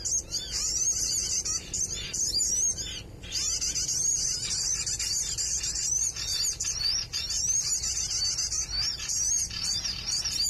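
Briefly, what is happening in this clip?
Bird-lure recording played through a speaker: a busy, almost unbroken chorus of rapid high-pitched sunbird chirps and trills, used to draw wild sunbirds to lime sticks.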